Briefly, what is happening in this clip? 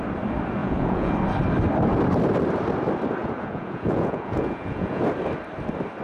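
Jet airliner's engines.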